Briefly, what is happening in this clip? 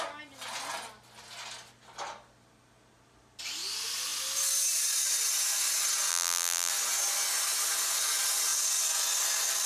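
A few loud knocks.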